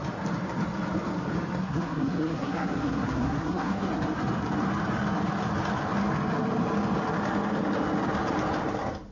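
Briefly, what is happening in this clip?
Model railway train, a small steam-locomotive model hauling loaded wagons, running along the track: electric motor whirring and wheels clicking over the rails, growing a little louder.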